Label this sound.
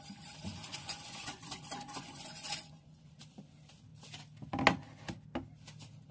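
whisk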